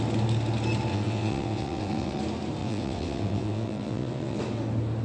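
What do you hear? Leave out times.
Treadmill running with a toy tractor on its moving belt.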